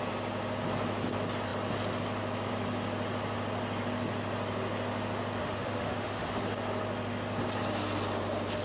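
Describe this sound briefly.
Electric arc welding on a steel pipe sleeve.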